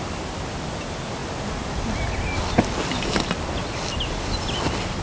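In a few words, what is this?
woodland ambience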